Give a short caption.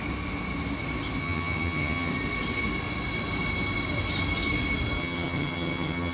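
Siemens Desiro HC electric multiple unit pulling into the platform and slowing, its rumble growing louder under several high, steady squealing tones.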